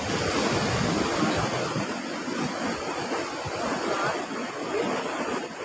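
Sea surf washing against a rocky shore, with wind blowing on the microphone.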